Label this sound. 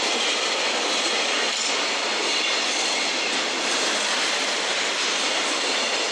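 freight train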